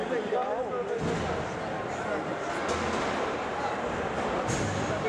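Crowd of spectators talking and shouting in a large hall, giving way to a dense, steady wash of crowd noise, with a couple of sharp knocks about two and a half and four and a half seconds in.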